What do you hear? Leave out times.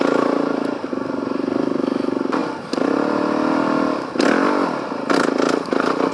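Suzuki DRZ400E trail bike's single-cylinder four-stroke engine running as it is ridden on single track. Its pitch rises and falls with the throttle, with brief loud bursts of noise now and then. The rider says something is not right with the bike and that something is slipping.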